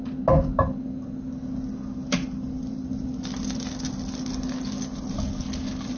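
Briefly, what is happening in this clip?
Egg-soaked bread frying as French toast in a nonstick frying pan, with a sizzle that is strongest early on. Sharp clicks and taps of chopsticks and a spatula against the pan come over a steady low hum.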